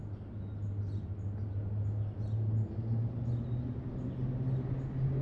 Escher Wyss, Zürich, Sound and the City - Sound and the City #20
In den Kleingärten rund um das Nagelhaus, einer der letzten Liegenschaften aus dem 19. Jahrhunderts in diesem Stadtgebiet, haben sich Städter niedergelassen: Stadtvögel, ihr Gesang ist ohrenbetäubend. Stadtvögel singen lauter als Landvögel, darüber kann hier kein Zweifel bestehen. Der Verkehrslärm der viel befahrenen Ausfallstrasse ist in längeren Perioden rhythmisiert, gegeben durch die Phasen der Ampeln. Keine Grüne Welle. Plötzlich surrt eine fette Fliege durch das Klangbild.
Art and the City: Pierre Haubensak (Netz, 2011)
Industriequartier Hard, Zurich, Switzerland, 18 July 2012, 20:40